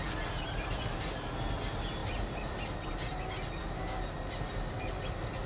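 Concrete mixer truck's cab noise while driving: a steady diesel rumble and road noise with many small rattles and clicks from the cab, and a faint whine that slides in pitch.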